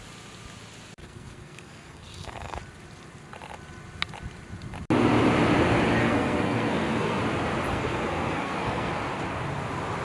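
Outdoor field ambience: fairly quiet with a few faint short sounds for the first half, then, after an abrupt cut about halfway, a loud steady rushing noise that slowly fades.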